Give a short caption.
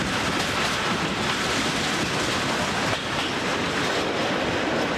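Train running along the line, heard at an open carriage window: a steady noise of wheels rolling on the rails that holds at an even level throughout.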